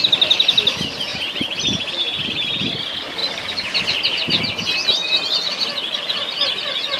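Several orange domestic canaries singing at once, a continuous overlapping stream of fast rolling trills and short chirps, loudest in a rapid roll at the start.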